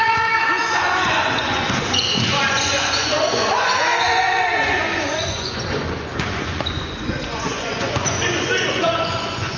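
Live indoor basketball game sound: a ball bouncing on the hardwood floor, sneakers squeaking and players shouting, echoing in the gym.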